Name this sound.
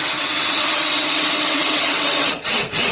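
cordless drill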